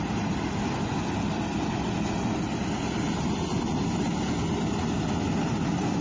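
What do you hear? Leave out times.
New Holland combine harvester running while cutting alfalfa.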